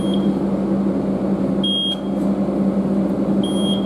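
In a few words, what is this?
vacuum lifter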